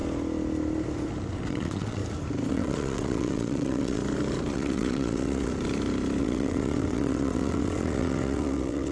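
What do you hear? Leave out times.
Motorcycle engine running as the bike rides along a dirt track, its pitch easing off and picking up again a few times.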